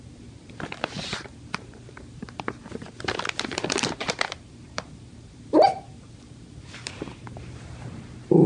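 Crinkling and rustling noises, then a single short rising squeak. Near the end a small white dog starts a loud, wavering, drawn-out whine-howl, its 'talking' way of asking for treats.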